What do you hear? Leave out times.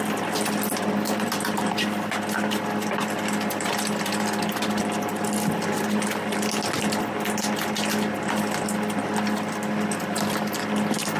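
Close-up crunching and crackling of crispy Bburinkle fried chicken being bitten and chewed: a dense run of small crisp clicks over a faint steady hum.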